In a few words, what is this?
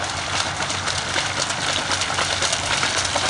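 dog splashing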